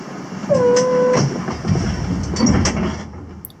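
The cabin of a sailing yacht under sail: a steady hiss, with a single short squeaky creak about a second in and a few light knocks after it, as the boat works in the sea.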